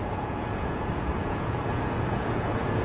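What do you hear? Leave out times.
Trenitalia ETR 425 'Jazz' electric multiple unit moving along the platform, a steady rumble of wheels and running gear on the rails.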